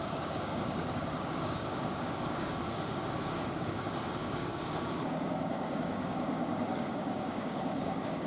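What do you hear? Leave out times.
Diesel tractor engines running steadily, among them a Swaraj 855 FE and a John Deere 5050 E powering a paddy thresher.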